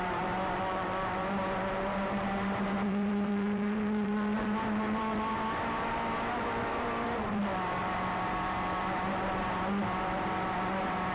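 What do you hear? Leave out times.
Opel Ascona race car engine at full throttle, heard from inside the cabin.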